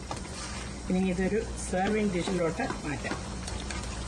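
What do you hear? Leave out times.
A woman speaking in short phrases, with a spoon stirring ground-beef keema simmering in a sauce in a nonstick pan between them, and a few light clicks of the spoon against the pan.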